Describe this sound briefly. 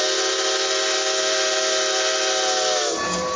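Steam locomotive's chime whistle blowing long, long, short, long, the standard signal for a road grade crossing. Each blast slides up into a chord of several notes with a hiss of steam, and the last long blast is the longest. Between blasts the passenger train can be heard rolling on the rails.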